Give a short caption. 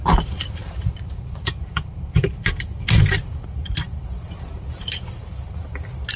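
Small metal parts and a hand tool clicking and tapping against a Wolverine MTW airsoft rifle's lower receiver while a pin and trigger spring are worked into place. The sharp clicks are scattered.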